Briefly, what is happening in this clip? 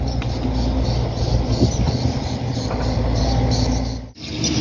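Lonking CDM6085 mini excavator's diesel engine running while it works.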